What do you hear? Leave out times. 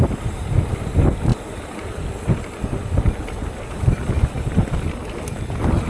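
Wind rushing over the camera microphone on a fast downhill mountain-bike run, with a loud low rumble and irregular knocks and rattles from the bike over rough trail.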